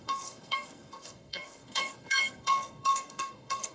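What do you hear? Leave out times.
Wooden chopsticks knocking and scraping against a metal pan as dried anchovies are scraped out of it, each knock leaving a short ring.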